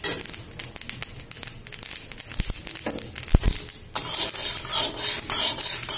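Flat metal spatula scraping across a dry metal kadhai, pushing dry-roasted whole spices around: dry rattling and rasping strokes with no oil sizzle. A dull low thump comes about three seconds in, and the scraping is louder over the last two seconds.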